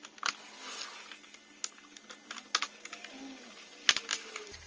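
Plastic clips on a SNOO bassinet's netting snapping into the platform connectors as they are pushed in: a handful of sharp clicks, irregularly spaced, with two close together near the end. Each click is the sign of a clip seating.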